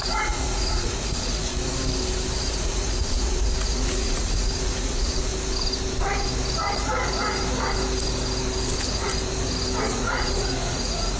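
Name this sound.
cricket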